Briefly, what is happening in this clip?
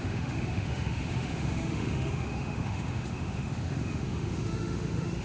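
Steady city street traffic, motorcycles and cars running past, with a faint murmur of voices.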